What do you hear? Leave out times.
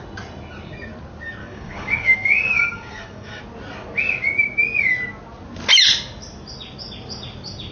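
Male Indian ringneck parakeet calling: quieter warbling chatter.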